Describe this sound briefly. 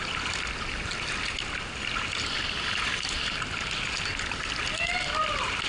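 Kayak paddling on a flowing river: steady rush of moving water with many small splashes and drips from the paddle blades.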